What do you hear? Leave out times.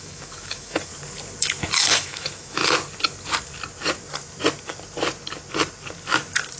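Close-up chewing of crisp raw vegetables: a steady run of crunchy bites and chews.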